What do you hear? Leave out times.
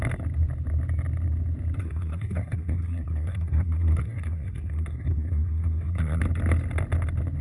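Steady low rumble aboard a small motorboat, mixed with wind and water noise, with a few brief knocks.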